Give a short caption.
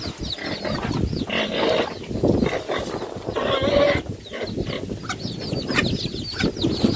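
Chickens feeding on moistened cracked corn, with chicks giving many short, high, falling peeps and hens clucking.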